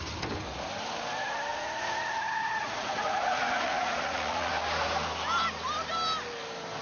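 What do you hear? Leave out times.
Pickup truck engine running hard with tyres skidding and squealing, mixed with growling voices and scuffling.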